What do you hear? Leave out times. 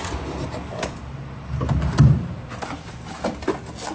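Wooden beehive bottom boards being slid and stacked onto a deep-freezer shelf: scattered knocks and scrapes of wood on wood and on the freezer.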